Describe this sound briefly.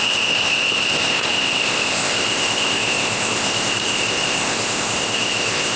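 Crickets singing in continuous trills: a strong, very high-pitched steady trill over a fainter, lower one.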